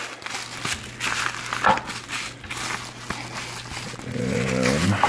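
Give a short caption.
Plastic bubble-wrap packaging rustling and crinkling as it is handled.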